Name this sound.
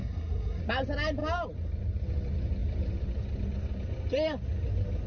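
car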